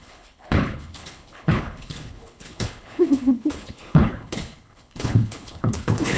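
A small dog whining in short, wavering cries during play. Sharp thuds on a hardwood floor sound about once a second.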